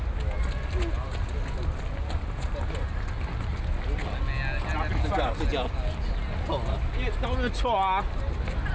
新生公園, Taipei EXPO Park - Walking through the park
Walking through the park, Traffic Sound, Aircraft flying through, Jogging game, Binaural recordings, ( Keep the volume slightly larger opening )Zoom H4n+ Soundman OKM II